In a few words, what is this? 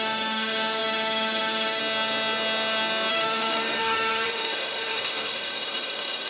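welding arc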